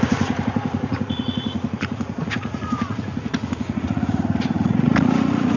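Small motorcycle engine running at low revs with a rapid, even beat, swelling a little about four and a half seconds in. A few short high chirps sound above it.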